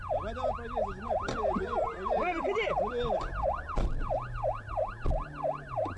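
Police car siren on a fast yelp, rising and falling about three times a second, heard from inside the car, with a lower wavering tone under it for the first three seconds. Two sharp knocks come about four and five seconds in.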